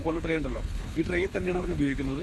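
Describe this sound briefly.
A man talking continuously, with a steady low hum underneath.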